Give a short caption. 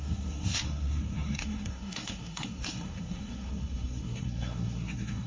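Sharp clicks of fine-tip ink pens being handled as one pen is swapped for another.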